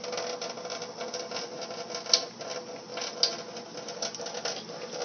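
Thin stream of tap water running into a stainless steel sink, with many irregular small ticks and splashes over a faint steady hum.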